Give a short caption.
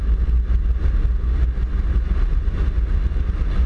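Four-wheel-drive vehicle driving steadily on an unsealed gravel road: a constant low rumble of tyres on gravel mixed with engine noise.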